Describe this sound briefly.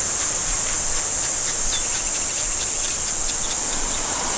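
Insects chirring steadily: a high, continuous buzz made of rapid, even pulses, over a faint uneven low rumble.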